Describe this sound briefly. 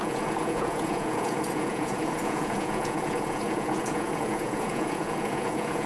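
Top-loading washing machine running with water swishing in the tub, a steady, even noise.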